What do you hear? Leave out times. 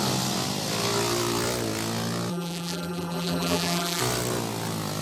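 Dirt bike engine revving up and down again and again, its pitch rising and falling, as the bike is spun in tight circles on loose dirt.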